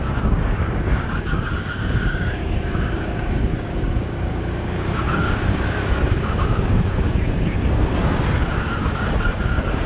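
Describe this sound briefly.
Onboard sound of a Sodi RT8 rental kart's four-stroke engine running at racing speed, rising and falling with throttle through the corners, with heavy wind buffeting on the camera microphone.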